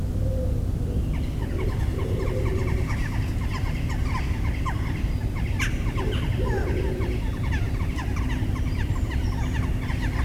Beveren, Belgium - Doel church
The solo bell of Doel church, ringing nine on the morning.